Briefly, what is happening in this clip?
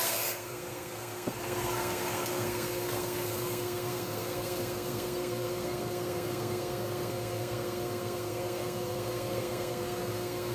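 Wood lathe spinning a grapevine and copper leaf pen blank.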